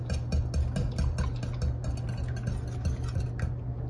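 Wire whisk beating eggs and cottage cheese together in a glass mixing bowl: quick, light clicks of the wires against the glass, about five or six a second, easing off near the end.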